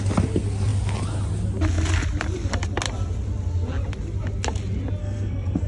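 Grocery packaging handled over a wire shopping trolley: a handful of sharp clicks and crinkles against a steady low hum of supermarket background.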